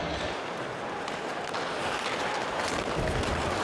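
Hockey rink sounds: skate blades scraping on the ice and a few sharp clacks of sticks and puck, over steady arena background noise.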